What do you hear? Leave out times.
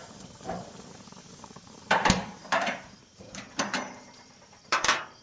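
Beets and carrots sizzling in a pan on high heat.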